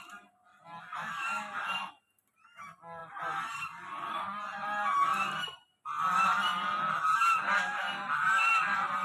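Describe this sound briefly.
A flock of domestic geese honking loudly and repeatedly, in bursts of many overlapping calls with short pauses between.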